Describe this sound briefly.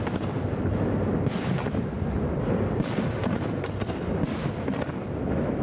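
Fireworks display.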